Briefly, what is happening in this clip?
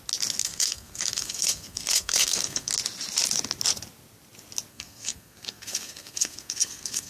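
Match Attax trading-card pack's shiny wrapper being torn open and crinkled by hand.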